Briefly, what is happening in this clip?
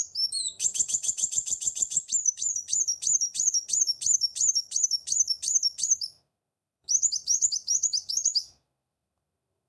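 A kolibri muncang sunbird singing in bursts of rapid, high, chattering trills.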